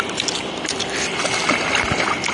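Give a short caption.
Water sloshing and splashing, with irregular small clicks and taps scattered throughout.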